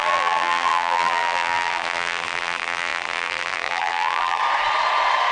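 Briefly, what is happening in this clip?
Studio audience applauding steadily, with a few high held tones over the clapping.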